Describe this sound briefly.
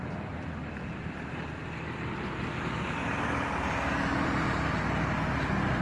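Road traffic passing.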